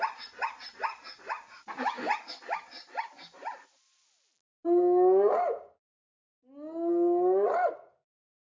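Zebras barking in a quick run of short rising yelps for about four seconds, then a spotted hyena whooping: three long calls, each sliding up in pitch, about two seconds apart.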